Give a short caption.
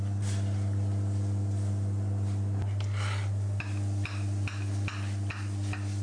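A steady low hum runs throughout.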